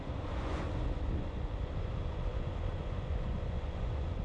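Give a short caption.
Honda CB190 motorcycle's single-cylinder engine running steadily at cruising speed, heard from the rider's seat.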